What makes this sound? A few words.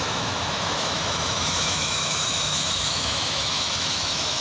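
ambience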